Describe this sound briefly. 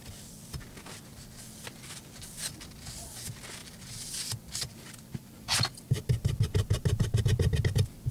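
Sharpening stone on the guide rod of a Sytools Beast clamp sharpener scraping along a kitchen knife's edge in rapid rasping strokes.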